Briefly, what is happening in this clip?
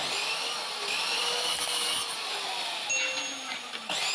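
Electric compound miter saw cutting hardwood strips to length, over and over.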